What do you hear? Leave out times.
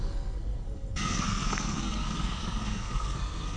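Motorcycle engines running as bikes ride along a flooded road.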